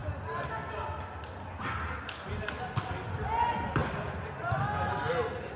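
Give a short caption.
Volleyballs being bumped, set and hit during a warm-up, with irregular sharp slaps and bounces on a hardwood gym floor, over the overlapping chatter and calls of many players.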